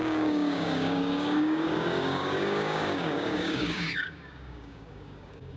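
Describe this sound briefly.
Supercharged 6.2-litre HEMI V8 of a 2023 Dodge Charger Hellcat widebody held at high revs while the rear tyres spin and squeal through donuts, the engine note rising and falling as the car circles.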